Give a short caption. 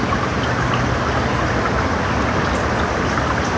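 Steady running water trickling, with a faint low hum underneath.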